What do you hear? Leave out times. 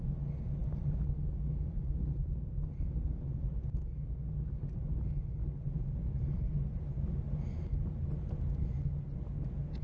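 Wind buffeting the microphone of a racing cyclist's action camera at speed: a steady, loud low rumble.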